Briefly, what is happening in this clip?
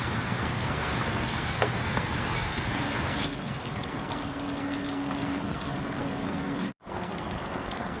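Steady rain falling on a garden.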